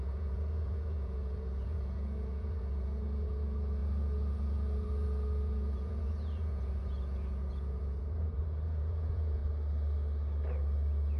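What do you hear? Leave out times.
Caterpillar hydraulic excavator working, its diesel engine running steadily under load with a steady whine over the low rumble as it digs and dumps soil. A few sharp knocks sound from the boom and bucket.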